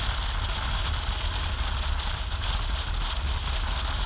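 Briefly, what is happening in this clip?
Adventure motorcycle cruising steadily at road speed: continuous engine and tyre noise under heavy wind rumble on the handlebar-mounted microphone.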